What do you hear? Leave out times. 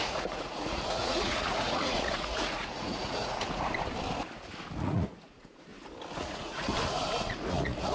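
Wind rushing over the microphone and tyre noise as a Sur-Ron electric dirt bike is ridden, with a few low thumps.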